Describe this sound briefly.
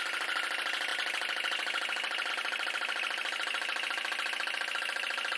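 Model flame licker (vacuum) engine running fast and steady, driving a small belted generator: a rapid, even rhythm of strokes.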